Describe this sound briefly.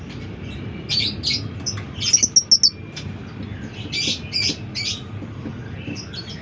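Lovebird chirping: short, sharp, high calls in small clusters.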